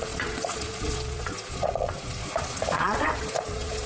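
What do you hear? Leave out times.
Diced carrots and potato pushed off a plate with a spoon into a pot of hot olive oil and onion. The oil sizzles steadily, while the pieces drop in with repeated clatters and the spoon scrapes and clinks against the plate and pot.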